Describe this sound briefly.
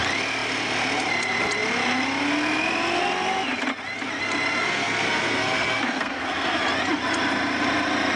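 Honda ST1300 Pan European's V4 engine running steadily at idle.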